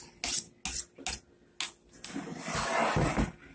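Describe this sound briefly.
A knife blade scraping and cutting along the rim of a metal baking pan, trimming off the excess pie dough: a few longer scrapes.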